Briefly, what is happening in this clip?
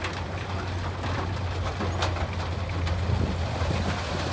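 Dump truck's diesel engine running steadily as it powers the hydraulic hoist tipping the bed, while a load of rock and dirt slides out of the tailgate.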